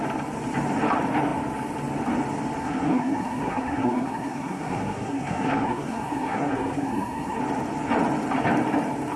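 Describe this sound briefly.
Pilot launch under way at sea: a steady engine drone.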